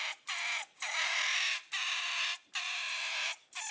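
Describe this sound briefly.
Pine marten growling angrily.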